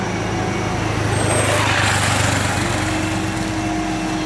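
A motor vehicle passing on the road: its noise swells to a peak about one and a half seconds in and fades, over a steady low engine hum.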